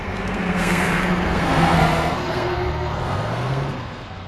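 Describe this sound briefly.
Road traffic: vehicles passing.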